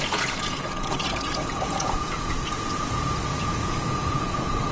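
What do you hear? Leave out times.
Broth pouring from cartons into a cast-iron Dutch oven, in two long stretches with a few sharp clicks of carton handling in between. A thin steady high tone runs underneath.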